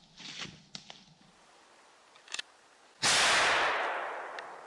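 A single rifle shot from a Savage A17 semi-automatic .17 HMR rimfire, fired up into a tree at a squirrel. It cracks suddenly about three seconds in, and its echo rings and fades through the woods over about a second and a half.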